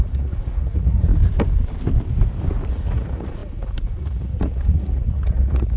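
Wind buffeting an action camera's microphone, a steady low rumble, with a few separate sharp clicks as gloved hands work the snowboard bindings.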